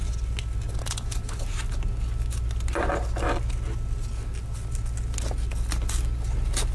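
Nylon sling webbing rustling and scraping as it is worked by hand back over a tri-glide buckle, with scattered faint clicks of the hardware and one sharper knock about three seconds in.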